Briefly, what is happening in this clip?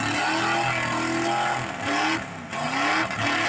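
Ford Maverick's 302 V8 revving hard during a burnout, with the spinning rear tyre squealing.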